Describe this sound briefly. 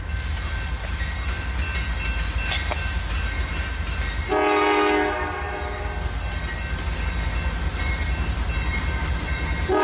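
CSX freight train's diesel locomotives approaching and passing, sounding a multi-note air horn in a series of long and short blasts over the steady low rumble of the engines.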